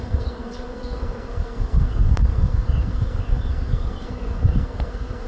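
A newly hived swarm of honeybees buzzing in a steady hum at the hive entrance. A single sharp click about halfway through.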